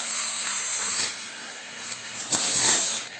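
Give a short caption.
Swastik wheel firework (Standard Fireworks) spinning and spraying sparks with a loud hiss. It fires in separate stages.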